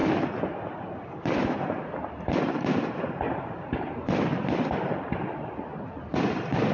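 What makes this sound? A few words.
fireworks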